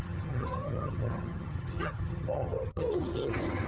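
An animal whining in short calls that rise and fall, over a steady low hum. A louder call comes after a cut about three seconds in.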